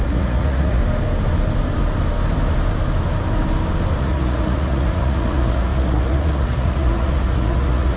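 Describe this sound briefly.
Walt Disney World monorail train running at speed, heard from inside the cabin: a steady low rumble with a constant tonal hum from its drive.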